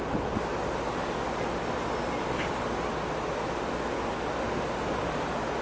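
Steady rush of wind and water on the deck of a car ferry under way, with the ship's engines droning low underneath.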